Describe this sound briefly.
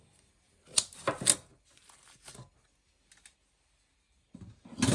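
Knocks and clatter of a metal cake pan and tray being handled.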